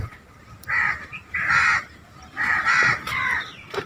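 Crows cawing: several harsh caws in quick succession, roughly a second apart.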